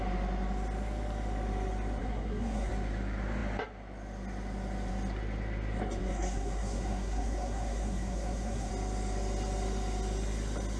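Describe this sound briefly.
Grapple truck's engine running under load, driving the hydraulic knuckle-boom loader as the boom unfolds and the grapple is swung over the box. Steady whining tones from the hydraulics shift and come and go as the controls are worked, over a constant low engine hum.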